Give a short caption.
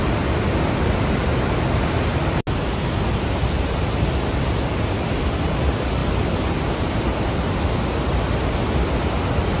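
Iguazú Falls' cascades heard close up: a loud, steady rush of falling water.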